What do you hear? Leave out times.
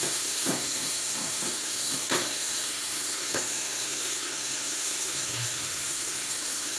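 A mushroom and tomato masala sizzles steadily as it fries in a metal pan.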